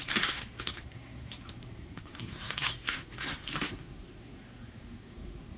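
Foil wrapper of a Pokémon trading card booster pack crinkling and tearing as it is opened, in a series of short bursts over the first four seconds.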